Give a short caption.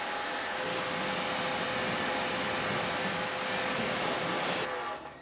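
Pressure washer spraying water onto a car's paint, its motor running with a steady hum under the hiss of the spray.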